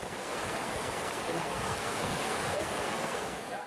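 Fast-flowing floodwater in a swollen river making a steady rushing noise, which fades out just before the end.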